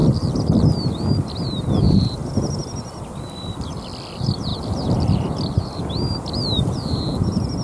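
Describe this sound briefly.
Birdsong outdoors: a continuous high twittering of quick chirps and slurred notes, with gusts of wind rumbling on the microphone that are louder at times.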